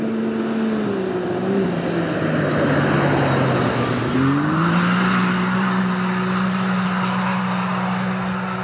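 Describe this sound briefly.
Side-by-side UTV engine running hard close by.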